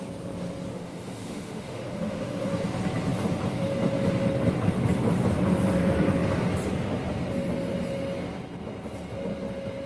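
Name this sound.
train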